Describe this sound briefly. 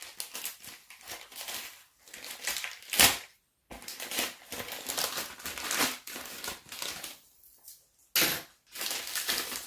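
Plastic packaging crinkling and rustling by hand: a plastic courier bag is torn open and bubble wrap is pulled off a wireless mouse.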